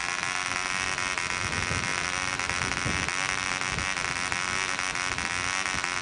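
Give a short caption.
Clanford Clan 0.48 cc model diesel engine running at high speed, turning a 7x4 nylon propeller: a steady, high buzz.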